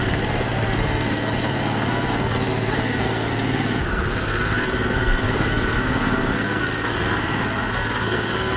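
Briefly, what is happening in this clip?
Single-cylinder diesel engine of a two-wheel walking tractor running hard while pulling a loaded rice trailer through deep mud. The engine note changes abruptly several times as different shots are cut together.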